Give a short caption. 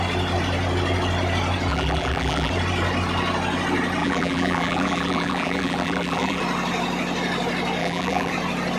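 Old Belarus tractor diesel engine running steadily, driving a flour mill (atta chakki) through a flat belt.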